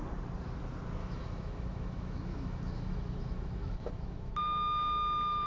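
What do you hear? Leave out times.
Skateboard wheels rolling on pavement with a low, steady rumble.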